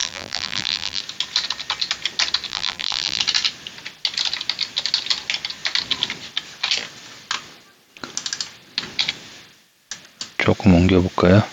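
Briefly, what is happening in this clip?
Computer keyboard typing: quick, irregular keystrokes, faint, with a few short pauses, as a line of code is typed.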